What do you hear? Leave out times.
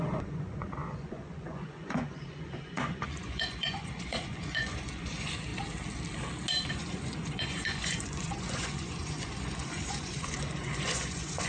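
Wooden chopsticks knocking and scraping against a rice cooker's inner pot as pieces of char siu pork are turned, in irregular sharp clicks. Under them is a faint sizzle of the marinade cooking down over high heat.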